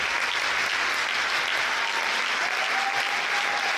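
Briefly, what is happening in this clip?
Audience applauding steadily, with a few voices calling out over the clapping.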